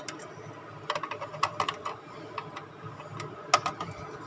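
Irregular small plastic clicks and rattles as a hand fumbles a USB pen drive into a port on the back of a computer among a tangle of cables, the sharpest click near the end.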